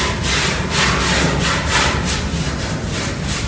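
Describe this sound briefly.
A paintbrush stroking paint onto the inside of a sheet-steel washing-machine cabinet.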